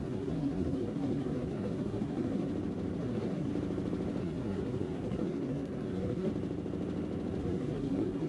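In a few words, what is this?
machine hum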